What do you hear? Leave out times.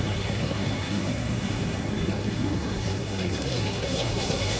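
Classic Chevrolet Caprice engine idling steadily as the car creeps past at walking pace, a low, even rumble.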